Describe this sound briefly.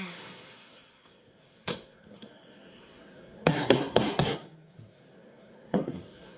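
Ninja personal blender pureeing strained salsa.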